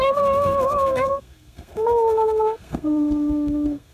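A young girl's voice singing three held wordless notes, each lower than the one before; the pitch of each note stays almost level, the first wavering slightly.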